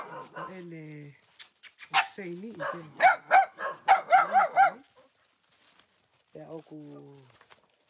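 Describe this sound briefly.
A dog and a puppy play-fighting, with barks, yips and growls coming in several bouts separated by short pauses.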